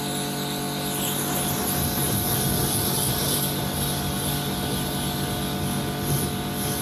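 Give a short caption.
Karcher K4 pressure washer running, its motor and pump giving a steady hum under the hiss of the water jet spraying onto a car.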